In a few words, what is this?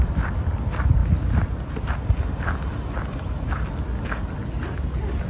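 footsteps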